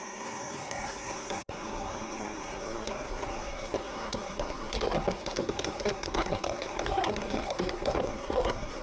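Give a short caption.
Twin-shaft shredder's steel cutter discs crunching and tearing up plush and plastic minion toys.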